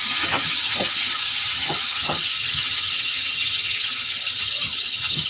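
Chopped onions sizzling in hot oil in a metal wok, with a steady frying hiss. A ladle stirs them, making a few light scrapes.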